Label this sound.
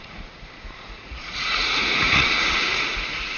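waves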